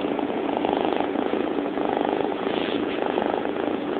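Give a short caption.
A domestic cat purring steadily, close to the microphone.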